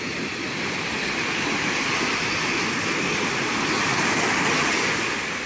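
Sea surf: a steady rush of breaking waves on the beach that swells to a peak about four and a half seconds in and eases off near the end.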